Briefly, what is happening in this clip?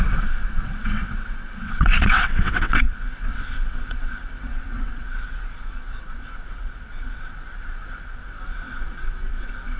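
Gloved hands strapping on lineman's climbing gaffs and handling a climbing harness: scattered clicks and clinks of buckles and metal hardware.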